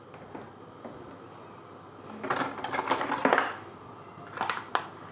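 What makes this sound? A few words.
spice packet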